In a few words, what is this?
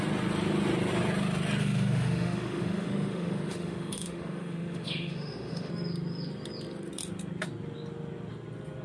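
engine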